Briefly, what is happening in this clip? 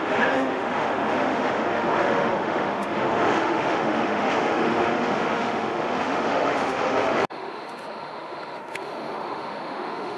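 A rear-engined twin-jet airliner on landing approach with its gear down passes low overhead.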